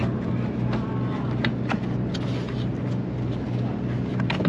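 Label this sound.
air conditioner parts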